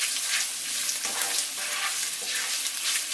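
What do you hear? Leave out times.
Ground beef, onions and tomato paste sizzling in a frying pan, with a slotted spoon stirring and scraping through the mince in repeated strokes as the tomato paste is worked in.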